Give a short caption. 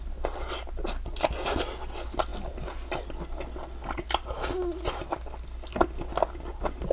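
Close-miked chewing and biting of crispy-skinned chicken drumsticks coated in butter chicken sauce: irregular crunches and mouth clicks without pause.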